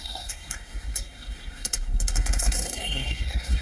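Low, steady rumble of a car driving slowly, heard from inside the cabin, with a short run of light clicks or rattles about halfway through.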